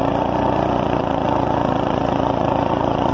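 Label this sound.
go-kart engine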